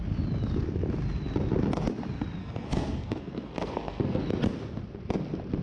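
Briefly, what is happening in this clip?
Many fireworks going off at once: a continuous crackle of pops and bangs, with a few louder single bangs.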